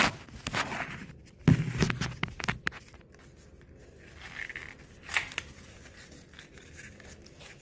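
A small cardboard product box being opened by hand: scattered rustling, tearing and clicking of the card, loudest near the start and again about one and a half seconds in.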